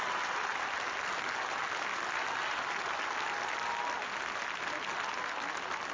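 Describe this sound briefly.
A large stadium crowd applauding.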